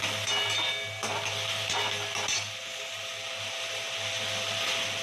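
Mashed boiled taro leaves sizzling in hot oil in a metal kadai while a metal ladle stirs and scrapes through them. There are irregular scrapes and knocks of the ladle on the pan over a steady sizzle.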